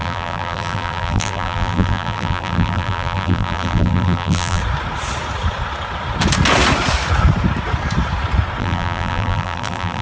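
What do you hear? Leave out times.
Storm wind buffeting the microphone in gusts over the rumble of heavy trucks on a snowbound highway.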